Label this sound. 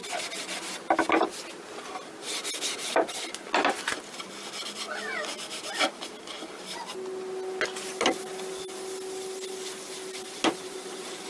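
rag rubbing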